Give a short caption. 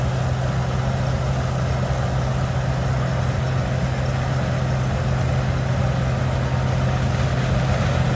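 Steady running of harvest machinery engines with a strong low hum.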